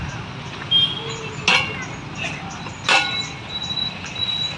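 Two sharp metal clanks with a short ring, about a second and a half apart, from the chains and frame of a playground swing as it is handled.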